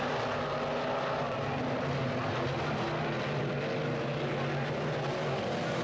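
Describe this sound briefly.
A field of Sport Mod dirt-track race cars running at racing speed, their V8 engines blending into a loud, steady drone.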